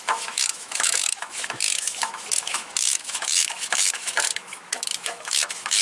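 Ratchet wrench on a spark plug socket extension clicking in quick back-and-forth strokes, about three a second, as a new spark plug is tightened into the cylinder head.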